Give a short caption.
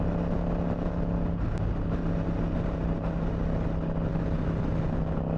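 Motorcycle engine running at a steady cruising speed on the highway, heard from the rider's seat as an unchanging drone, with wind rushing over the microphone.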